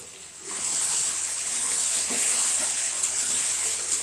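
Chicken liver and gizzard in masala sizzling in a hot metal kadai as it is stirred with a spatula, the fry stage of the curry. The sizzle gets louder about a second in and then holds steady, with a few light spatula scrapes.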